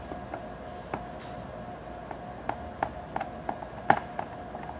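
Small screwdriver driving a screw back into a laptop's internal metal frame: scattered sharp clicks and ticks of the tip working in the screw head, the loudest about four seconds in, over a steady faint hum.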